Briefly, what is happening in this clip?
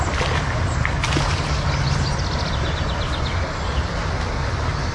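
Steady low wind rumble on the microphone while a hooked largemouth bass is reeled in to the bank, with scattered small clicks and splashes and faint high chirping.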